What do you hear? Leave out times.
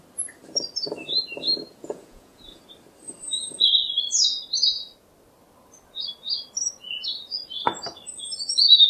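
Small birds chirping and twittering in bursts of short high calls with brief pauses between. A quieter, rapid low clatter runs underneath in a few stretches.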